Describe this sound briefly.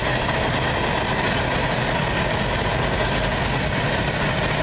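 Freight cars of a long mixed freight train, boxcars and covered hoppers, rolling past at a steady pace: a continuous rumble of steel wheels on rail at an even level.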